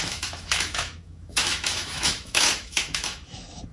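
Irregular light crackling and clicking of packaging being handled, foam and cardboard shifted about in the open box.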